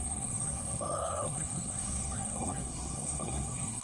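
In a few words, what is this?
monkey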